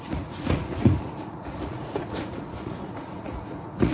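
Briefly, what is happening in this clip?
Soapy Muc-Off sponges being squeezed and moved by hand in a plastic tub of sudsy laundry-liquid water, giving wet squelches and splashes at irregular moments.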